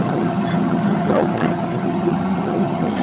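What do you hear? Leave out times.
Desktop FDM 3D printer printing, its stepper motors whining in several shifting tones as the print head moves, with a steady higher tone held through most of it and a couple of short rising chirps.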